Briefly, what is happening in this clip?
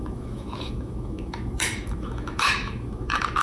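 Ring-pull lid of a small tuna can being worked open.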